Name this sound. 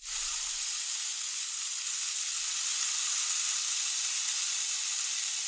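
hiss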